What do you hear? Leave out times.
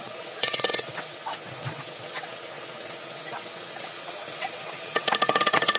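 Cooking sounds.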